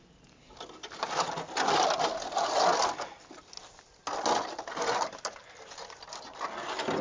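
Rustling and crunching in dry leaf litter and undergrowth, with a sharp knock about four seconds in and another near the end.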